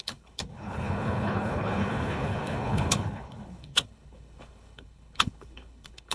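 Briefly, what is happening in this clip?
Clicks of the heater fan-speed knob being turned.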